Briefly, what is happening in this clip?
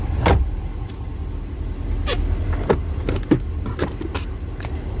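Ford F-250's 6.7-liter Power Stroke diesel V8 idling as a steady low rumble heard inside the cab, with scattered clicks and knocks from handling things in the cabin.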